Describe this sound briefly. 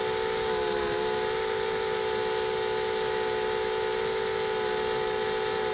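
Whine of a mini quadcopter's brushless motors and propellers (Sunnysky 2300 motors on a Mogo250 frame), close on the onboard camera's microphone. It holds a steady pitch with a few brief dips as the throttle eases.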